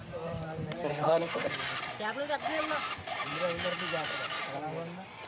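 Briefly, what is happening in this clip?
People talking.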